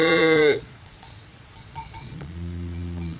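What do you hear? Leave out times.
Highland cattle mooing.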